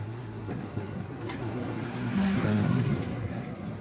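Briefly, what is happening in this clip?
Motor vehicles passing by.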